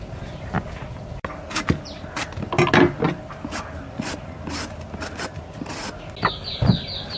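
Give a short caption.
Knife blade scraping and clicking as vegetables are peeled by hand, in scattered short strokes.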